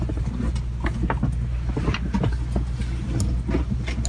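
Wired gaming mouse handled and moved on a mouse pad: faint, scattered ticks and clicks at irregular times, with a few sharper high ticks near the end.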